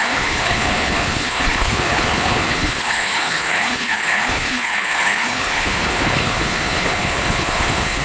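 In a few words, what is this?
nitro RC engine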